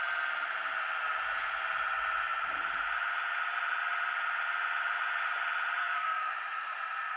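A 1:16-scale radio-controlled CAT 297D compact track loader model running, giving a steady high hum that drops slightly in level near the end. A low rumble under it stops about three and a half seconds in, as the model stops moving on the bench.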